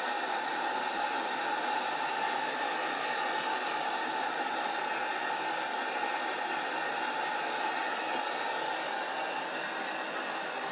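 A PMR double-acting oscillating V-twin model steam engine running steadily on steam from a Saito BT1L boiler, giving a loud, even whirring hiss.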